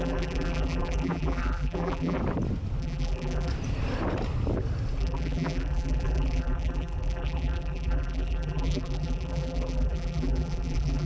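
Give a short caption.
Wind buffeting the microphone of a helmet-mounted camera while a downhill mountain bike rolls down a bike-park trail, with steady tyre noise and scattered knocks and rattles from the bike over bumps.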